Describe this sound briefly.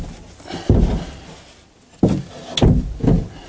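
Plywood chicken-feeder box being handled and set into place against wooden wall framing.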